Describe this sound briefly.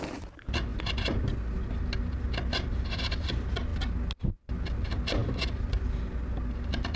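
A spindle sander runs briefly, sanding a small piece of walnut.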